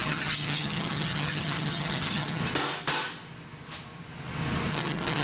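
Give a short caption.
Dishwashing at a stainless-steel sink: running tap water and the clink of utensils and dishes, over a steady low hum.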